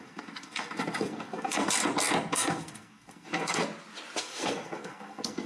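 Hands working automotive wiring: small clicks, rattles and rustles as spade crimp connectors are pushed onto a relay's terminals and an inline fuse holder is plugged into the wiring, with a crimping tool being handled. The handling is busiest about one and a half to two and a half seconds in, with a few sharper clicks later.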